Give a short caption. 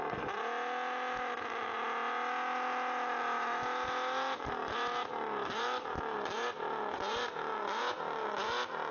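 Nissan 370Z's 3.7-litre V6 revved hard over and over.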